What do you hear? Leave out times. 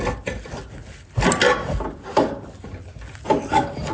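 Snowblower carburetor being handled and fitted by hand onto the engine's intake: scattered light clicks and taps of metal parts.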